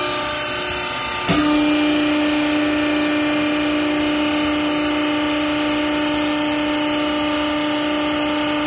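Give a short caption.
Hydraulic power unit of a vertical clothes baler running with a steady motor hum.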